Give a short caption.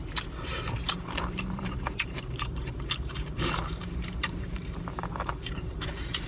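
Plastic fork clicking and scraping in a foam takeout container, with mouth-noise chewing, many small irregular clicks over a low steady hum.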